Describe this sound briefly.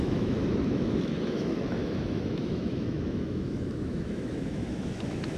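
Wind buffeting the microphone over the wash of breaking ocean surf: a steady, low rush of noise.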